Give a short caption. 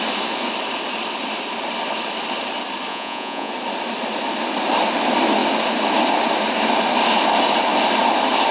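Wind rushing over the microphone of a moving motorcycle, a steady roar that swells and eases with the bike's speed.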